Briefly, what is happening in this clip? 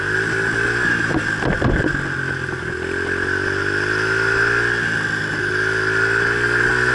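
Dirt bike engine running on a trail ride, its pitch rising and falling as the throttle is worked, with scattered knocks and clatter from the bike over bumps.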